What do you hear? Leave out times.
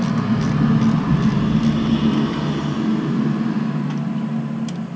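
Hand ratchet clicking and metal tools knocking as exhaust manifold bolts are worked loose.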